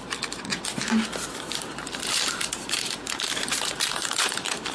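Trading card pack wrapper crinkling and tearing as it is ripped open, in a run of irregular crackles that gets busier and louder about halfway through.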